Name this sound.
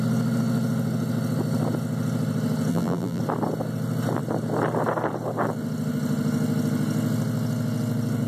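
car engine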